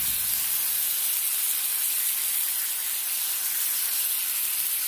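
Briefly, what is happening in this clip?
Marinated meat sizzling steadily on a hot flat griddle, a constant even hiss.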